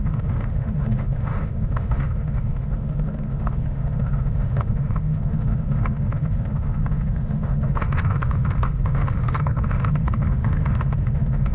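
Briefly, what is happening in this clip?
Steady low rumble of a towed Schwinn dog bike trailer rolling over pavement, as heard from a camera strapped inside the trailer, with frequent small clicks and rattles as it goes over bumps.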